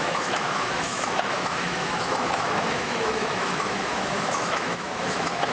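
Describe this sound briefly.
Automated assembly line running: a steady mechanical din with air hiss and a few short clicks from its conveyor and pneumatic stations.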